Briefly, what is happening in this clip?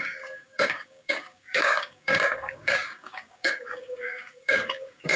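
Boiled plantains being mashed in a stainless steel pot with a steel tumbler.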